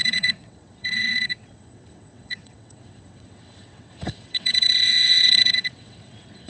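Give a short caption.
Whites Bullseye TRX metal-detecting pinpointer sounding its steady high beep in on-and-off bursts of varying length as it is probed around a dug hole, signalling that the buried target is close but still in the soil.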